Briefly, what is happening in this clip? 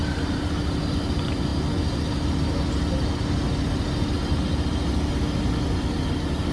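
A vehicle engine idling: a steady low rumble with a constant hum.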